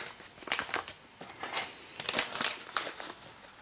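Crinkly packet of powdered turmeric being handled and opened: a string of irregular crackles and rustles, thinning out near the end.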